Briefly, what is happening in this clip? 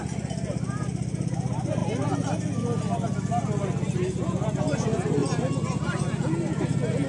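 Several people talking at once, indistinctly, over a small engine running steadily.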